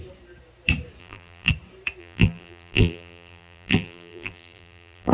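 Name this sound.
rolling pin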